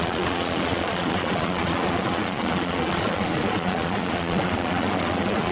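Steady rush of a rocky river flowing close by.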